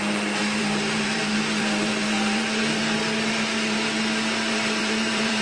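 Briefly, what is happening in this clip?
Countertop blender running steadily, a loud, even whir with a constant low hum, as it churns cream and water into butter.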